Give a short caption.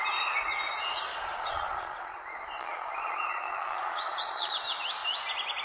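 Several birds singing outdoors, with short chirps and quick runs of repeated notes, over a steady background hiss.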